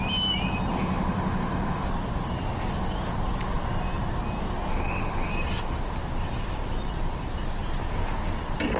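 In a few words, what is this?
bird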